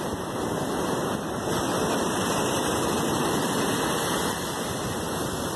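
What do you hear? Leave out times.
Ocean surf breaking and washing up a sandy beach: a continuous rush of water that swells and eases as each wave comes in and draws back.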